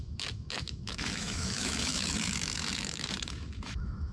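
Duct tape pulled off the roll in one long ripping peel lasting a couple of seconds, after a few short crinkles and clicks of the tape being handled, then quieter rustling as the strip is twisted.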